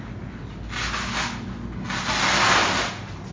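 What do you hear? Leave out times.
A large sheet being peeled off a wet acrylic painting, its surface unsticking and rustling.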